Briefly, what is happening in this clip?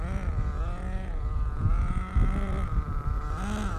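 HPI Savage X 4.6 Big Block nitro engine running on light throttle during break-in.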